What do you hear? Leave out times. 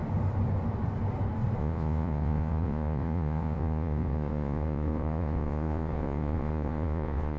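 Running noise heard inside a JR Hokkaido 721 series 4000-subseries electric multiple unit motor car (Toshiba GTO inverter) under way between stations.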